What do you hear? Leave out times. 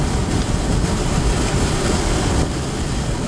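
Wind buffeting the microphone: a steady rushing noise with an uneven low rumble.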